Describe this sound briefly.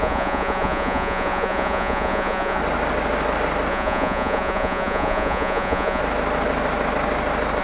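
Steady idling engine hum with a few constant tones in it, unchanging throughout; the windshield wipers' sweeps do not stand out from it.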